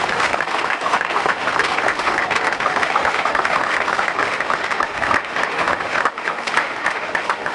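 Loud, dense applause from a large crowd, many hands clapping at once without a pause.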